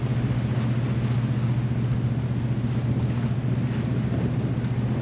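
Steady low hum of a car ferry's engines under an even wash of wind noise.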